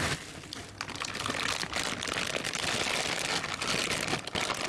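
Plastic packaging crinkling and rustling as figure parts are unwrapped by hand, with many small clicks and crackles; it eases off briefly about half a second in, then picks up again.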